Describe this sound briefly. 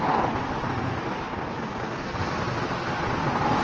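Road traffic noise from a nearby road.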